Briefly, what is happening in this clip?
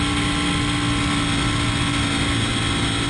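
A vehicle's engine and road noise while driving.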